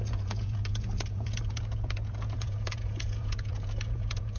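Car rolling slowly over a gravel road, heard from inside the cabin: irregular crunching clicks and pops of gravel under the tyres over a steady low engine and road hum.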